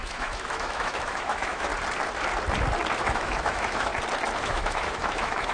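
Audience applauding steadily, many people clapping.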